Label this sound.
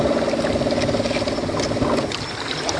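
fishing reel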